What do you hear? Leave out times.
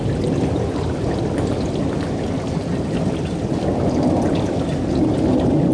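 Thunderstorm.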